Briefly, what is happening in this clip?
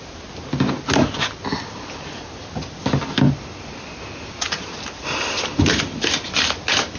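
A deck of cards shuffled by hand.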